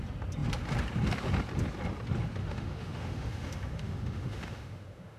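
Road and tyre noise heard inside a moving car's cabin: a steady low rumble with a few light clicks, easing off about four and a half seconds in.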